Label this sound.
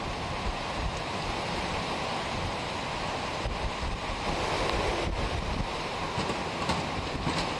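wind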